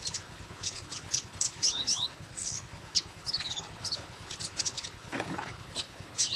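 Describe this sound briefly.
Small songbirds chirping: a quick run of sharp, high chirps and short falling twitters.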